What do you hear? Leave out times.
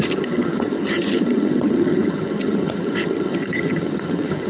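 Stylus tapping and sliding on a tablet screen while writing.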